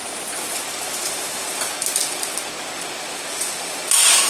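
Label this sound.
kitchenware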